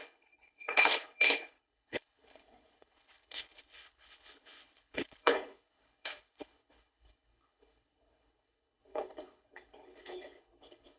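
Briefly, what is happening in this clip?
Steel strips and a square steel tube being handled on a steel-topped workbench: metal pieces clinking and clattering against each other and the bench.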